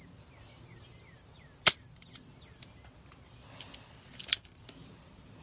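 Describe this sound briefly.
Airsoft revolver firing outdoors.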